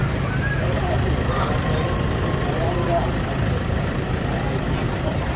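Steady low rumble of idling vehicle engines, with faint voices of people talking in the background.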